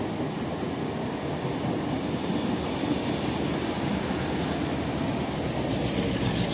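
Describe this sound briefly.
Steam locomotive R766 passing close by with a train of carriages.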